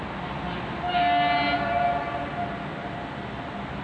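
Train horn sounding once, about a second in, loud for under a second, then a fainter tone trailing off over the next two seconds, over steady background noise.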